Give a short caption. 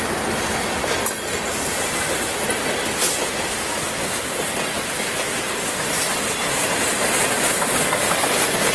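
Freight cars of a mixed freight train rolling past close by: steel wheels running over the rails in a steady noise that barely changes as car after car goes by.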